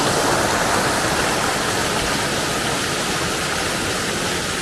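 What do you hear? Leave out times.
A fast mountain creek rushing and splashing over rocks in small whitewater cascades.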